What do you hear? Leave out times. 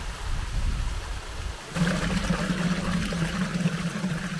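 Small waterfall and creek.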